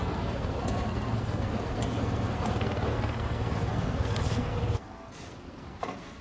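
Motorboat engine running with a steady low drone. About five seconds in it cuts off abruptly to a much quieter background, with a single short knock a second later.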